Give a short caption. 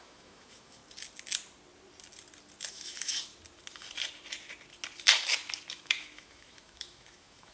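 Food preparation sounds.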